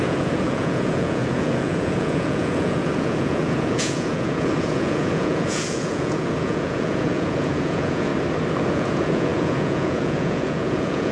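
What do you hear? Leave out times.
Steady rumble of semi-truck diesel engines.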